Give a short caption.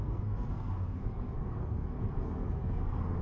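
Mini Cooper S R56's turbocharged 1.6-litre four-cylinder engine, breathing through a K&N Typhoon cold air intake, heard from inside the cabin while driving.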